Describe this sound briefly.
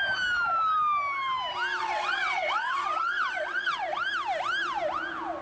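Fire engine sirens on an emergency run.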